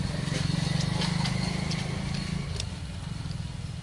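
An engine running nearby, a steady low hum with a fast pulse that is loudest at first and eases off about two and a half seconds in, with a few faint clicks over it.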